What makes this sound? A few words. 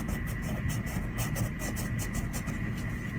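pencil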